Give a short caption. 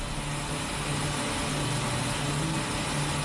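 A Mazak five-axis CNC milling machine running a cut on a metal part: a steady mechanical machining noise with a low hum that comes and goes.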